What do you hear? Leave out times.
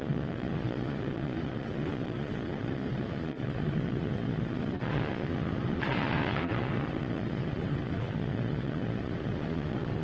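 A vehicle engine running steadily in outdoor noise.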